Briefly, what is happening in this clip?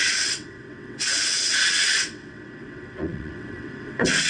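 Compressed-air blow gun fired in five short hissing bursts, blowing chips and coolant off a machine vise.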